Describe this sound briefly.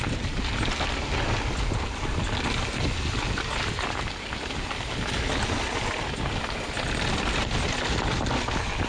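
Wind buffeting an action camera's microphone over the rumble and rattle of a mountain bike rolling down a rocky dirt trail, with frequent knocks as the bike hits rocks and roots.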